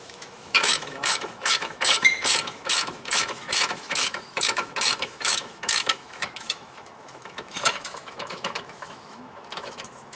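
Hand ratchet wrench clicking in a steady run of strokes, about three a second, as it loosens a rear suspension bolt. The clicking thins out about six and a half seconds in and picks up again near the end.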